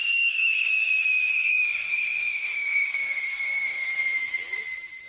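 Whistle-bomb firecracker whistling: one shrill tone that slowly falls in pitch and fades out near the end. This is the whistling stage that comes before the bang.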